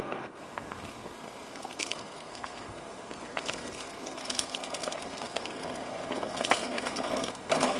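Mountain bikes riding down a loose, stony dirt trail, their tyres crunching and clicking over gravel and rocks, getting louder as the riders come closer over the last few seconds.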